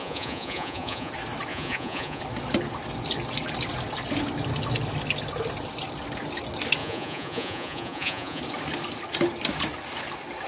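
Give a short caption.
Water trickling from a garden tap onto wet garlic mustard leaves in a plastic basket over a sink, with small splashes and crackles as hands rinse and turn the leaves.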